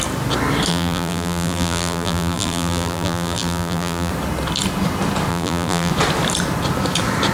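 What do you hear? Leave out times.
Close-up mouth sounds of a person eating: chewing with wet lip smacks and sharp clicks scattered throughout, along with the sucking of food off the fingers.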